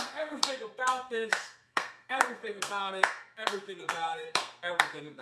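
Hands clapping repeatedly at a fairly even beat, about two or three claps a second, over a man's loud wordless vocalizing.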